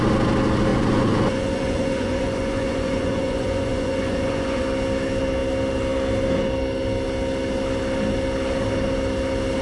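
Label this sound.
machinery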